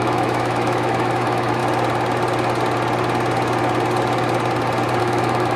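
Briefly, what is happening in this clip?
Film projector running: a steady mechanical whir with an even hum underneath, unchanging throughout.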